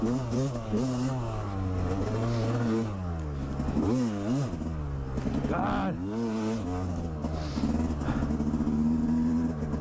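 Yamaha dirt bike engine being ridden hard, revving up and down with the throttle and gear changes, its pitch rising and falling several times, with big swoops about four and six seconds in.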